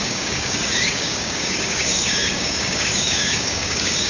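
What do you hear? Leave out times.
Evening insect chorus, crickets trilling steadily at a high pitch.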